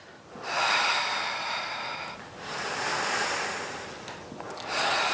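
A woman breathing loudly and slowly, paced to a Pilates reformer leg exercise: three long breaths of about two seconds each, starting about half a second in.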